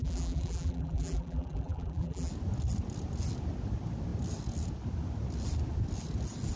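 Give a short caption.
Spinning reel being cranked, its gears clicking steadily as line is wound in against the pull of a hooked fish.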